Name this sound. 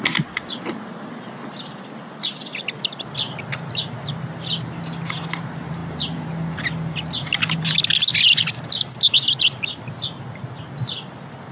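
birds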